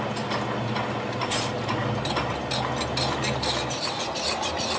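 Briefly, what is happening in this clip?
Boring bar cutting the weld-built-up bearing bore of a differential housing back to bearing size.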